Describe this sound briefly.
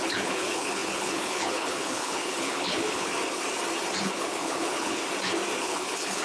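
Saree dry-cleaning and rolling machine running with a saree feeding through its rollers.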